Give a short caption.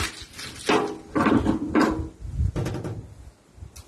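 Irregular metallic clanks and knocks with a little ringing from a Lister SR3 three-cylinder diesel being worked by hand at its starting end.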